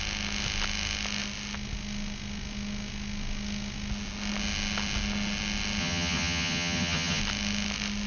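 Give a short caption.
Lowercase ambient musique concrète piece built on a steady low hum.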